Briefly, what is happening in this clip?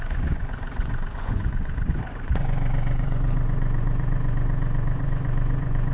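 Compact farm tractor's diesel engine idling steadily.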